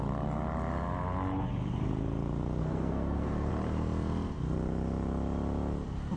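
Cruiser motorcycle with a Jekill and Hyde aftermarket exhaust accelerating through the gears. The engine note climbs, breaks at a gear change about one and a half seconds in and again about four and a half seconds in, then climbs once more.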